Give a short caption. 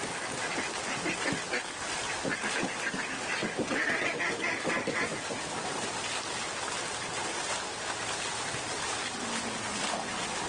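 Ducks quacking over the steady splashing of a pond fountain.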